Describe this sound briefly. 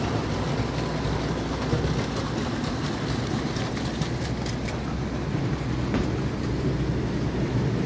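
Tinplate O-scale model trains running on metal track: a steady rumbling clatter of wheels and motors.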